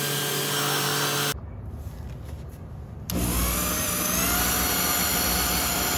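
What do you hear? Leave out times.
Craftsman (Sherline) micro lathe running under power with a steady whine of several tones and a regular pulsing.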